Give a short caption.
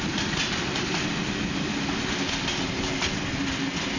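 Freight train of an M62 diesel locomotive rolling past: a steady low rumble with the repeated clickety-clack of the wagons' wheels over rail joints.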